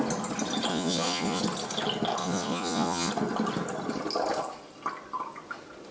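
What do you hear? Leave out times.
Apple juice poured in a steady stream into a glass fermenting jug, splashing into the foaming liquid.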